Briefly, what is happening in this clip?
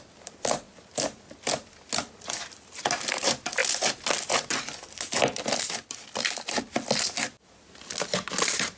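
A string of slime ASMR handling sounds.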